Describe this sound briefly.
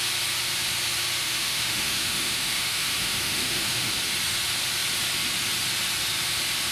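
Compressed air hissing steadily into a Firestone 20.8R38 radial tractor tire as it inflates.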